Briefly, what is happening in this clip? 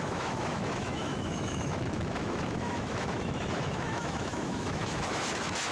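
Cyclone-force wind with driving rain, battering the phone's microphone in a loud, unbroken rush of noise.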